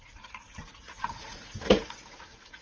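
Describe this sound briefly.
Fluidmaster quiet fill valve refilling a toilet cistern: a soft steady hiss of water running in through its plastic tube and bag, with light trickling.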